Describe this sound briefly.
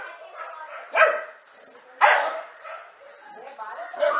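Several dogs barking and yelping in rapid, continuous succession while attacking a snake.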